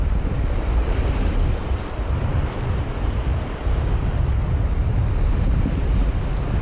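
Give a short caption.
Wind buffeting the microphone with a heavy low rumble, over the steady wash of choppy sea water around a wader.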